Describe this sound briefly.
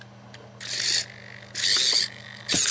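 Vintage Tamiya Hornet RC car's servo and electric drive being blipped on the bench. About half way in comes a rapid string of roughly a dozen short mechanical whirs.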